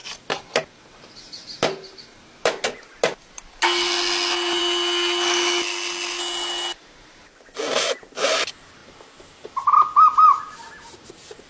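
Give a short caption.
Workshop sounds of hand restoration work: scattered clicks, taps and scrapes.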